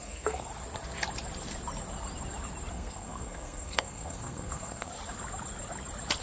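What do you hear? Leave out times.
Shallow stream trickling and lapping steadily, under a continuous high-pitched buzz.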